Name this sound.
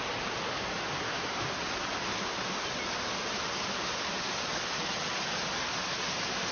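stream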